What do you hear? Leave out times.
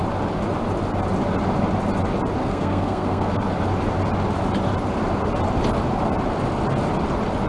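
Vehicle interior noise while cruising on the highway: a steady low engine drone under constant road and tyre noise, heard from inside the cab.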